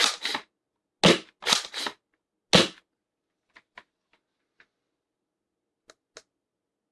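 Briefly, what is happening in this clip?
Worker Seagull spring-powered foam dart blaster, with a 310 mm barrel and its long spring, fired repeatedly.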